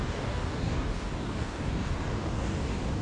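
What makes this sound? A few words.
ocean surf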